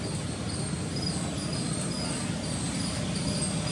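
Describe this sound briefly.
Steady outdoor background noise with road traffic.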